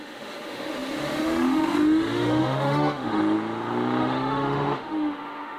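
A modified BMW's engine and exhaust accelerating hard: the revs climb, dip briefly about three seconds in and climb again, then drop off sharply about five seconds in. A short blip of revs follows, then the engine settles to a steady lower note.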